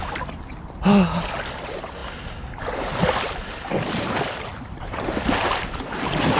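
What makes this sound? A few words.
water splashing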